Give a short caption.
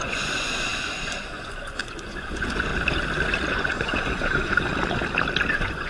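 Scuba diver breathing through a regulator underwater.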